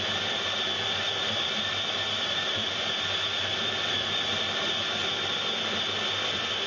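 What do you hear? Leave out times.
Fein KBM 50 Auto magnetic core drill running a 50 mm core bit through metal under its own automatic feed: a steady drilling noise with a strong high whine.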